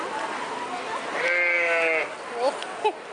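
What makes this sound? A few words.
sheep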